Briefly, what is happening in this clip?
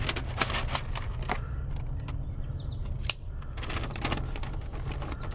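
Handling sounds of a folding knife and a sheet of notebook paper: rustling of the paper and scattered clicks and taps as a Benchmade Griptilian is picked up off a wooden tabletop.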